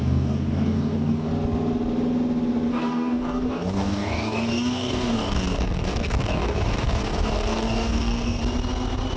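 Two V8 pickup trucks accelerating hard side by side, one of them a Silverado with an LS1 V8, heard from inside the other cab. About halfway through a high whine rises and then holds steady over the engine noise.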